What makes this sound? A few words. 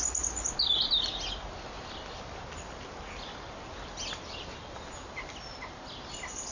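songbird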